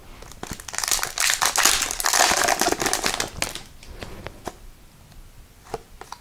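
A trading-card pack's wrapper being torn open and crinkled for a couple of seconds, starting about a second in. Then light scattered clicks as the cards are slid out and handled.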